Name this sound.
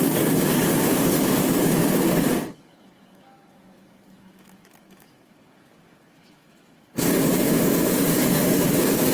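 balloon burner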